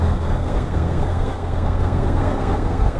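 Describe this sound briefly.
Motorcycle being ridden along a road, its engine running at a steady pace under heavy wind rumble on the microphone.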